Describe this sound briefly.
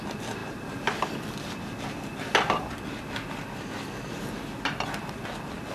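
Kitchen knives and a plastic cutting board clattering as they are handled and set down: about six separate knocks and scrapes.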